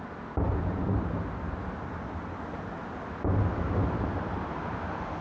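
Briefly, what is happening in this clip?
Aerial fireworks shells bursting.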